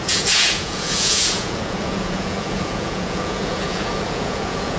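A diesel locomotive drones steadily as it approaches slowly. Two short bursts of hiss come in the first second and a half.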